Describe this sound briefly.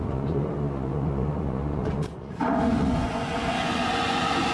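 Steady low drone of an airliner cabin.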